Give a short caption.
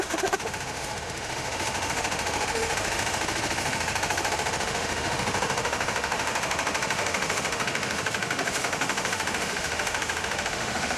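Yağmur YET-510 two-wheel tractor's engine running steadily with a fast, even clatter as the machine tills the garden soil.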